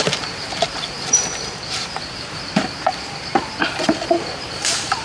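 A green bamboo tube knocking and rattling in quick succession as it is jerked about by hand, then a few scattered knocks as it is handled at the chopping block. A steady high insect drone runs underneath.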